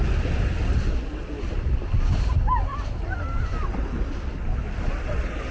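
Small Baltic Sea waves washing onto a sandy shore, with wind rumbling on the microphone. Faint distant voices rise and fall about midway through.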